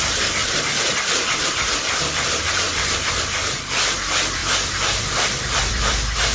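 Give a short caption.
Wet foam block rubbed over fresh render on a block wall in quick, rhythmic back-and-forth strokes, a steady scraping hiss: floating the render to flatten and smooth its finish.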